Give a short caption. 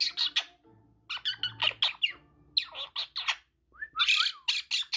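Quaker parrot (monk parakeet) chattering in fast runs of short, high-pitched chirps and squawks.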